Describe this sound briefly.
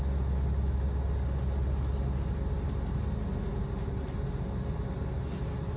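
A moving regional passenger train heard from inside the carriage: a loud, steady low drone with rail running noise.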